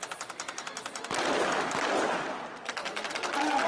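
Two shots from .22 rimfire sport pistols, about two-thirds of a second apart, each with a short ringing tail. A fast, even ticking stops just before the first shot, and a steady held tone starts near the end.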